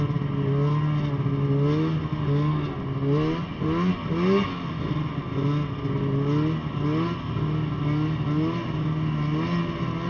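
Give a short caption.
Snowmobile engine running under throttle, its pitch rising and falling as the rider speeds up and eases off.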